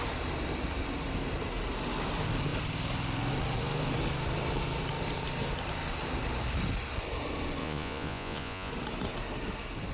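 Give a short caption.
Yamaha MT-07's parallel-twin engine running under way, its pitch rising and falling repeatedly with throttle and gear changes.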